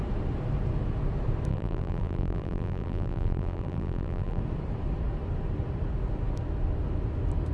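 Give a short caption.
Steady road noise inside a car cabin at motorway speed: a low rumble of tyres and engine.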